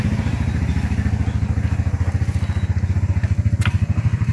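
A small engine idling with a fast, steady low pulsing, and a few faint clicks past the middle.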